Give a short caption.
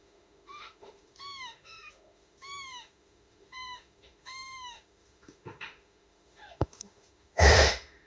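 Two-week-old kittens mewing.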